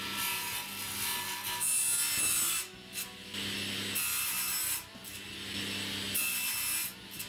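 Table saw blade cutting through a laminate panel, the cutting noise coming in about four long stretches with short dips between, over the steady hum of the running saw.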